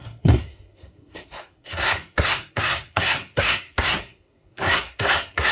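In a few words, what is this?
metal file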